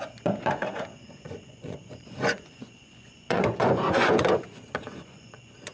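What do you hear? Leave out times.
Hands working a plastic electrical plug off the fuel pump sending unit: scattered small clicks and knocks.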